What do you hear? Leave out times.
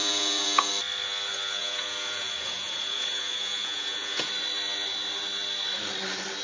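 An electric power tool's motor running steadily.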